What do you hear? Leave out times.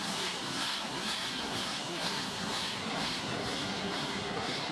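Narrow-gauge steam tank locomotive working along the line, its exhaust beating in a steady rhythm over the clatter of the coaches' wheels on the rails.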